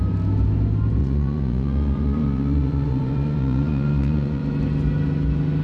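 Nissan 370Z's 3.7-litre VQ V6 pulling steadily at low speed, with a thin gear whine from the differential that climbs slowly in pitch; the diff sounds straight-cut. The engine note drops just before the end.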